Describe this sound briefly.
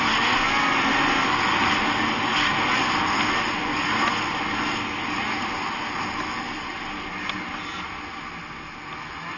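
Two-stroke snowmobile engines running at speed.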